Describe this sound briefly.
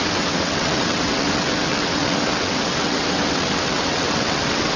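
Eleven-brush automatic tunnel car wash running: water sprays hissing and rotating brushes churning against a car, over a steady motor hum.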